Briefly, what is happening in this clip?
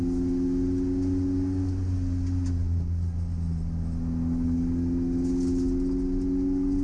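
Race car engine heard from inside the stripped, caged cabin, running at low road speed.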